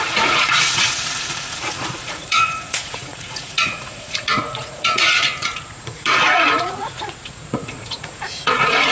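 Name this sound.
frying pot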